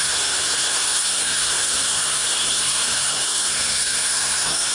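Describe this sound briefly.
Steady, loud machine noise from the repair work, a continuous grinding hiss like a power tool cutting.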